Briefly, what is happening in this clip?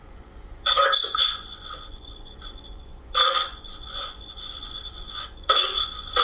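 Ghost box (spirit box) sweeping through radio stations, heard over a video call.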